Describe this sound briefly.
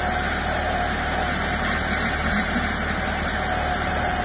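Detailing equipment running steadily: an unbroken machine drone with a constant mid-pitched whine.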